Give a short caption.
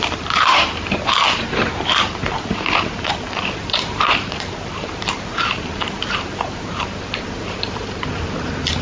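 Close-miked eating: a person biting and chewing crusty baguette with cheese. Irregular sharp crunches run throughout.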